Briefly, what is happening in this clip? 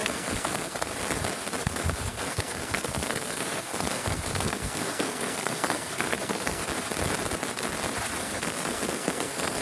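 Heavy rain falling steadily: a dense, even hiss with scattered low thuds of drops.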